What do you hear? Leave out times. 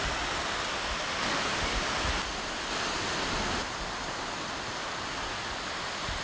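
Small waves breaking and washing up on a sandy shore: a steady rush of surf that swells and eases as each wave comes in, with some wind rumbling on the microphone.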